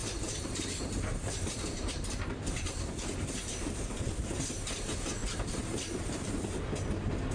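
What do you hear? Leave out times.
A moving train's wheels run on the rails with a steady rumble and clatter, with many sharp clicks scattered throughout.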